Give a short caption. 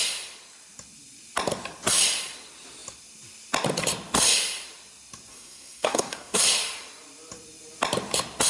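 ZF transmission gear-shift tower being cycled on the bench by compressed air.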